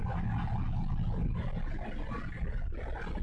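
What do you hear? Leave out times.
Loud, steady low hum with a rumbling noise beneath it, unchanging throughout.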